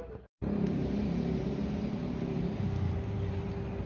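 Diesel locomotive engine running steadily, a low drone with a held tone. It comes in after a short dropout about half a second in.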